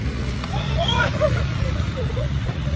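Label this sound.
motorcycle engine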